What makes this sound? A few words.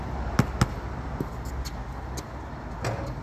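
impacts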